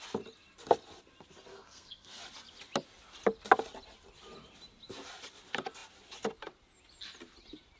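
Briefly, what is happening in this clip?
Hands working lavash dough on a floured wooden board: scattered soft taps and pats.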